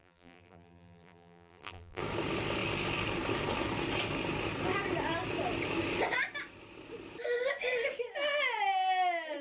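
SilverCrest jug blender running steadily for about four seconds as it blends a chocolate milkshake, then stopping.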